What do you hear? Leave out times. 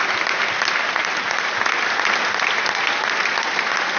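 Large theatre audience applauding steadily, a dense wash of clapping with sharp individual claps close by standing out.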